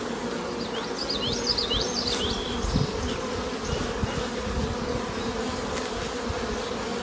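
Honey bees from an open hive humming faintly and steadily, with a few high chirping notes about one and a half seconds in.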